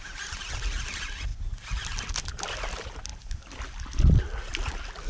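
Wind buffeting the microphone as a low rumble with a light rustling hiss over it, and one louder low thump about four seconds in.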